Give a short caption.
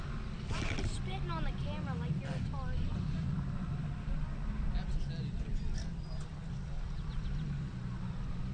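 Motor vehicle engines running nearby as a steady low rumble, with distant voices and a few sharp knocks.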